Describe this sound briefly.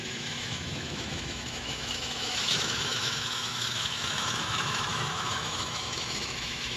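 Bing table-top electric toy train, a late-1920s tinplate set, running around its track: a steady whirr and rattle of the small motor's gears and the tin wheels on tinplate rails. It swells and eases as the train circles the loop.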